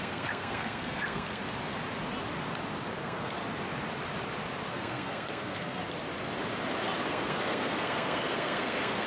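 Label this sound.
ocean waves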